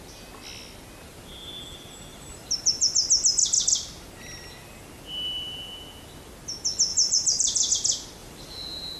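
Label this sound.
bird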